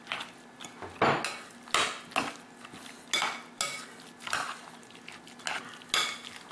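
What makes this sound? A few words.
fork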